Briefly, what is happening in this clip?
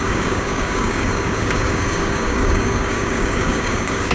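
Steady mechanical hum, like a motor running.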